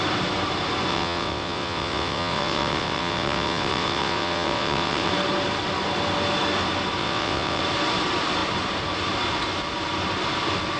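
Steady running noise heard inside a diesel locomotive cab under way: a continuous engine and rail drone with no sudden changes.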